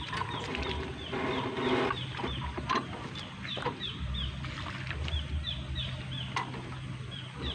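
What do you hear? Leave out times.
Birds chirping over and over in short falling notes, with a few sharp metal clicks as control cables are handled and fitted on a hand tractor's handlebars.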